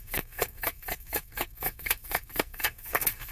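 Tarot deck being shuffled overhand: an even run of crisp card slaps, about seven a second. The run stops shortly before the end as cards fly out of the deck onto the table.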